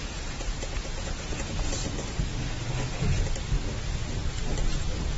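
Graphite pencil scratching faintly over paper, pressed hard while tracing a drawing so that it transfers through to the other side.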